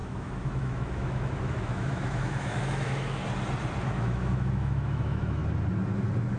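Dodge Charger Hellcat's engine pulling hard under acceleration, heard from inside the cabin, with a broad rush of noise that grows slowly louder.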